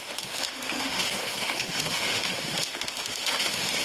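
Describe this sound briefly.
Mountain bike ridden over rocky dirt singletrack: tyres crunching over gravel and loose stones, with the bike rattling constantly over the bumps.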